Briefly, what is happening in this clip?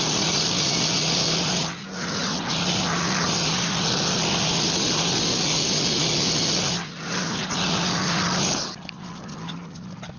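Wood-Mizer LT15 Go bandsaw mill running, its band blade cutting through a frozen pine log with a steady low engine hum underneath.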